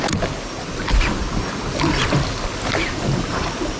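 Water slapping against the hull of a small fishing boat in short, irregular splashes, with one sharp knock about a third of a second in.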